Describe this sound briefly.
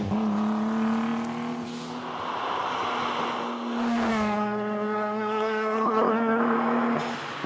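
Nissan Skyline R32 GTS-t's turbocharged 2.0-litre straight-six revving hard as the rally car drives past at speed, the pitch climbing through each gear and dropping at each shift. Several passes follow one another.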